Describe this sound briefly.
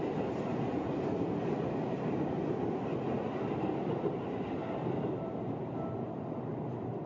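Japanese level-crossing alarm dinging in a fast, even repeat.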